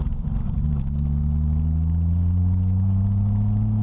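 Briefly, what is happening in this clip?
Turbocharged Toyota 1JZ straight-six in a 1936 Morris 8, heard from inside the cabin while driving.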